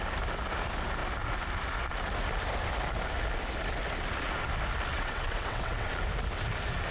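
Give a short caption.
Wind buffeting the microphone while skis slide over packed, groomed snow in a steady downhill run.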